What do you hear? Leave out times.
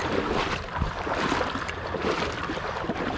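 A person in waders wading through shallow marsh water: sloshing and swishing of water with each stride, some wind on the microphone.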